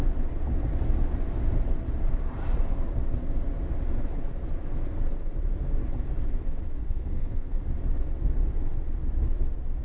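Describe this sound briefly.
The 2.0-litre SkyActiv four-cylinder of an ND Mazda MX-5 Miata, fitted with a Skunk2 Alpha 4-1 header and Remark cat-back exhaust, driving on the road and heard from inside the cabin as a steady low exhaust drone.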